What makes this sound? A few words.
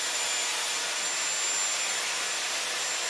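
power saw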